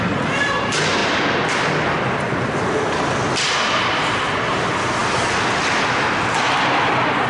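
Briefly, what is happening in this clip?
Ice hockey in play in an arena.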